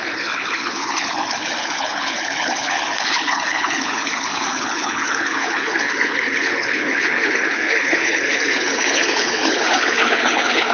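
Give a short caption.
Steady running and trickling of water in an Intex above-ground pool, most likely the filter return flowing into the pool.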